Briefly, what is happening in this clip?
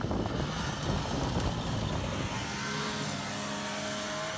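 1979 Ski-Doo Citation 300 snowmobile's two-stroke engine running under a rider, its pitch rising and falling again and again as the throttle is worked.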